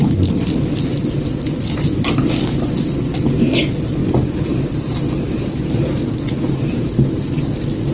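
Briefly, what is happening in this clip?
Wire whisk stirring thick banana bread batter in a glass bowl: faint wet patter and squish, with a few light ticks scattered through.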